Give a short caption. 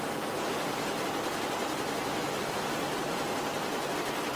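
Multi-head computerized embroidery machine running, its needles stitching at speed with a dense, steady, rapid clatter.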